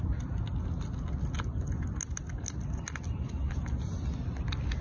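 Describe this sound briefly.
Fox squirrel gnawing and chewing food up close: irregular crisp crunching clicks, over a steady low rumble.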